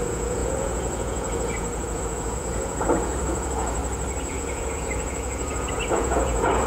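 A steady, high-pitched insect trill, cricket-like, with a few faint short sounds in the second half.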